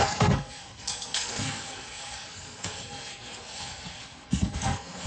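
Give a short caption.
A knife slitting packing tape along the seam of a cardboard box.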